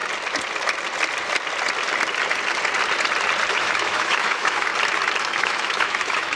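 Theatre audience applauding, a dense steady clapping that starts abruptly and dies away near the end.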